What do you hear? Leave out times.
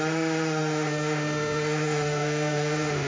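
Large two-stroke chainsaw mounted on a chainsaw mill, running at full throttle while ripping a log lengthwise.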